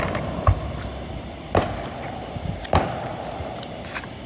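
Fireworks going off: a faint crack about half a second in, then two sharp cracks about one and a half and two and a half seconds in, with a hiss that fades away.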